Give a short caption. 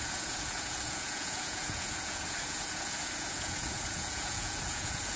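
Paddlewheel aerator on a shrimp pond running steadily: its paddle wheels churn and splash the water over a steady mechanical hum from the drive.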